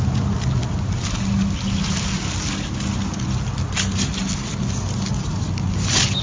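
Tomato leaves and stems rustling and brushing as the plants are handled, with a few soft clicks, over a low steady hum.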